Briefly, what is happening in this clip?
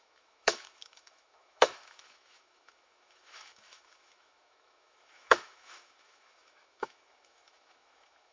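Cold Steel Gurkha Kukri blade chopping into a log.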